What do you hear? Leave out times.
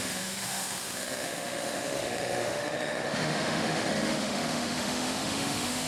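Two minibikes' small single-cylinder engines running hard in a drag race, their pitch rising and falling as they rev and pull away.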